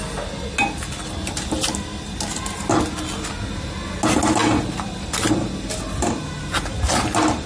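A steel spoon clinking and scraping against a steel pan as sugar syrup is spooned over fried malpuas: scattered light clinks, with a cluster of them about three and a half seconds in.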